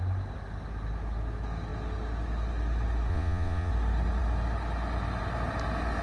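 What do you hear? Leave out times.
Diesel railcar pulling out of the station.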